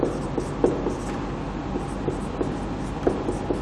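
Marker pen writing on a whiteboard: faint scratching strokes broken by small irregular taps as letters are formed.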